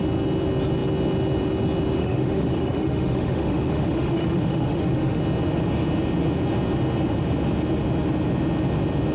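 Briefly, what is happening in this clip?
Boeing 737-300 cabin noise during the climb after takeoff: the CFM56-3 turbofans and the airflow give a steady rumble and rush with a constant droning tone over it.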